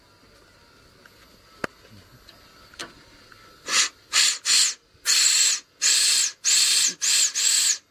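Compressed-air blow gun fired in a dozen hissing blasts, short and longer ones, starting about four seconds in. The air is blowing out the truck's diesel fuel line to clear water and dirt from it.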